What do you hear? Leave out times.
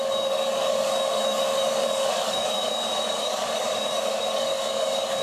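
Steady whir and hiss of a machine running, with a constant high whine over it.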